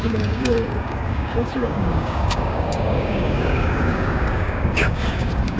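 Baitcasting reel being cranked in on a retrieve over a steady low rumble, with a few sharp clicks and faint voices in the background.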